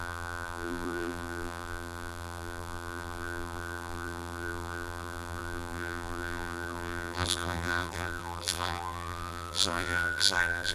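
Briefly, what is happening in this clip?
Emergency vehicle siren, first in a fast warbling yelp.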